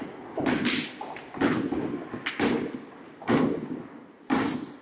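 A basketball bouncing on a wooden gym floor, about one thump a second at an uneven pace, with a short high squeak near the end.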